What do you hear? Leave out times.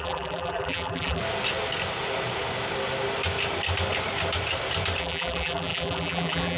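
Hand-pumped 10-ton hydraulic bottle jack in a shop press.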